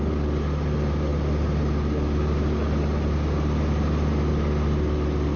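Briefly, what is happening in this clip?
Light aircraft's engine and propeller running at a steady drone, heard from inside the cabin.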